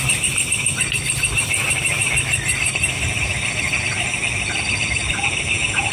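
Crickets chirping in a fast, pulsing chorus. One high, rapid trill stops about three seconds in while a lower trill carries on.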